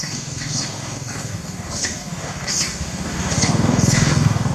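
A motor engine running with a low, rapid pulsing hum that grows louder to a peak about four seconds in. Several short high chirps sound over it.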